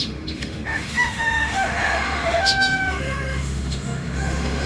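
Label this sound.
chicken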